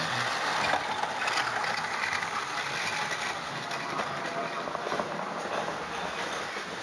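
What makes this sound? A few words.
model train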